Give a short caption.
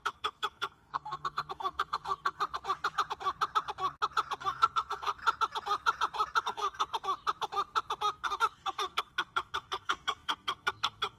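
Chukar partridges calling.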